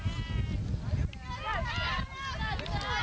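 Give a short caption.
Several voices shouting and calling out at once, overlapping, over a steady low rumble.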